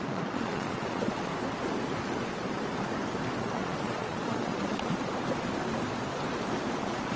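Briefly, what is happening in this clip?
River water rushing and splashing steadily over boulders in a rocky stream. A few brief faint clicks break through it.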